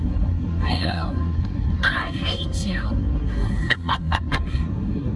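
Steady low road and engine rumble inside a car cabin, under women's voices singing and vocalizing in short, unworded phrases. About half a second in there is a sliding sung note, and a run of short, quick vocal bursts comes near the end.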